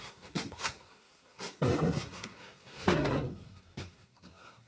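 A large wooden wall-lining board knocking and scraping against the narrowboat's wall battens as it is lifted out by hand and stood down: several sharp wooden knocks and two longer scraping sounds, about two and three seconds in.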